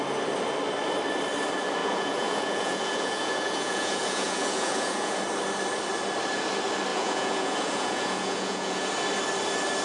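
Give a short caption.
JR East E4 series Max double-deck Shinkansen with a coupled E3 series Tsubasa train running into a station platform.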